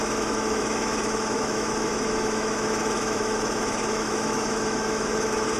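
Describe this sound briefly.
A home-movie film projector running with a steady mechanical whir and hum.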